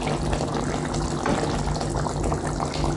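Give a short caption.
Thick curry gravy simmering in a steel pan, with small bubbles popping at an irregular patter.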